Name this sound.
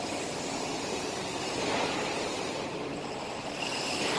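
RC toy car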